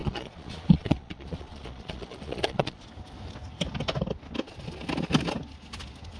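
Irregular metallic clicks and light knocks as screws and a Torx bit are handled and started by hand into the steel inner panel of a car door.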